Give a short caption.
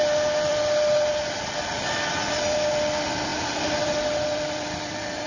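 CNC wood-carving router running steadily.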